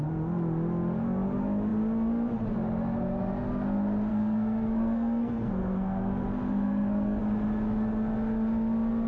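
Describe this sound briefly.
Renault Clio Sport N3 rally car's 2.0-litre naturally aspirated four-cylinder engine at full stage pace, heard from inside the cabin.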